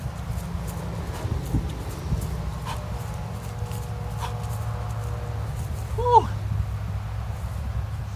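Quick, irregular thuds and shuffles of feet and knees on grass during fast plank knee drives, with hard breathing, over a low rumble. About six and a half seconds in there is one short voiced exhale or grunt, the loudest sound.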